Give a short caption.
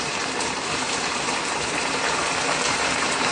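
Ginger garlic sauce sizzling and bubbling around fried fish fillets in a nonstick pan: a dense crackling hiss that grows steadily louder.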